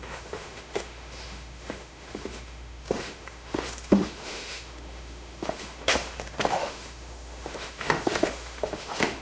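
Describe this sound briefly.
Natural-fibre rope being pulled and wrapped around a person's upper arms.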